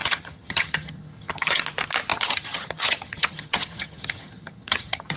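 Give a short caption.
Metallic foil coffee bag crinkling and crackling as fingers handle and crumple it, in quick irregular crackles.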